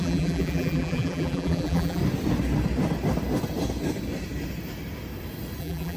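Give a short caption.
Tank cars of a long Union Pacific manifest freight train rolling past close by.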